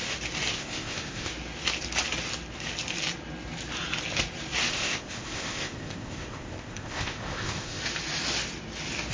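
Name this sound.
tissue paper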